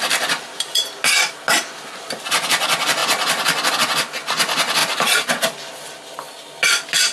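Chef's knife chopping garlic on a wooden cutting board: runs of quick, light chopping strokes, with a few louder, sharper knocks about half a second in and near the end.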